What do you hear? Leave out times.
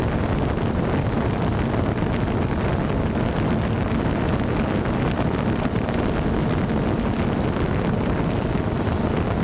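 DJI Phantom quadcopter's propellers running steadily, heard from the camera carried on it, with heavy wind rushing over the microphone.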